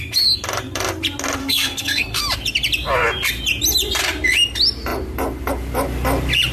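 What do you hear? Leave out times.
Javan myna (jalak kebo) singing: a varied jumble of whistles, squawks and chatter.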